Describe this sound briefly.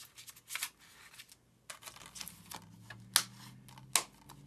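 Plastic Blu-ray cases and discs handled on a wooden table: a run of clicks, taps and rustles.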